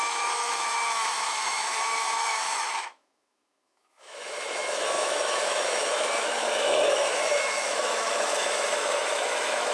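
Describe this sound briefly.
Motorized 1:4 scale plastic model of a Porsche flat-six boxer engine running: its small electric motor and plastic gears drive the pistons, crankshaft and valvetrain with a steady whirring, rubbing rattle of plastic parts.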